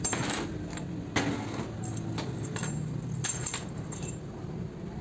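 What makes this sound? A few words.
hammer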